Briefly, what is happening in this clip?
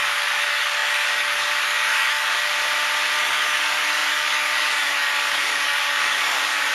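Electric motor and propeller of a HobbyZone Super Cub RC plane whining steadily in flight, heard from the plane's onboard camera over loud wind rush.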